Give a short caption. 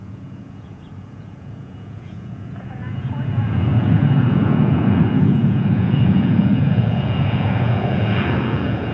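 Twin-engine jet airliner flying low overhead on approach with its gear down.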